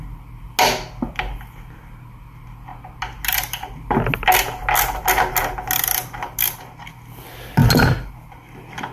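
10 mm wrench working the bottom bolt of a small gasoline engine's carburetor float bowl, loosening it to drain the bowl and check for oil: irregular metal clicks and ratchet-like taps, with a sharp click about half a second in and a brief, louder rustle near the end.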